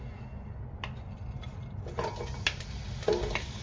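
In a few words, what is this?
frying onions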